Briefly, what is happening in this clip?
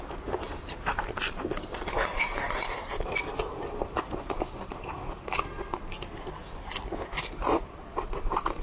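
Close-miked eating sounds: chewing and biting of braised pork belly and white rice, with many small sharp clicks throughout.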